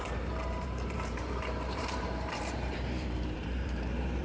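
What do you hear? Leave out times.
Ice cream truck's engine idling, a steady low hum, with scattered clicks and scuffs of footsteps on pavement.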